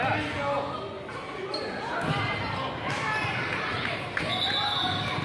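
Basketball bouncing on a hardwood gym floor among indistinct voices of players and spectators, echoing in the large gymnasium.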